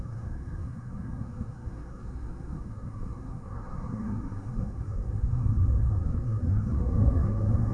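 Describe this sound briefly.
Sportbike engine heard from the bike itself under heavy wind rush.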